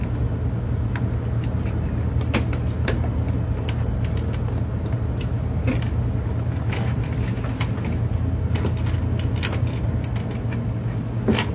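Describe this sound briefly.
Scattered plastic clicks and light rattles as a 2011 Ford F-150 inner door trim panel is handled and the cables and connectors behind it are worked loose.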